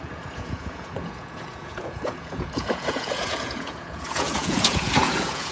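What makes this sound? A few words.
fish splashing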